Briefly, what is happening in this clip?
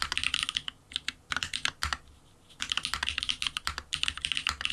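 Typing on a BEAR 65 ergo mechanical keyboard fitted with lubed Holy Panda tactile switches and DSA Vilebloom keycaps.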